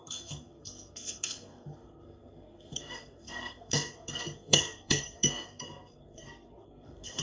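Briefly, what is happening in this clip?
Two metal forks clinking and scraping against a dish in short, irregular clicks while shredding cooked chicken drumsticks.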